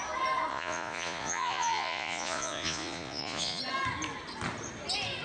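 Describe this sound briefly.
A basketball dribbled on a hardwood gym floor, with repeated bounces, under indistinct voices of players and spectators echoing in the gym.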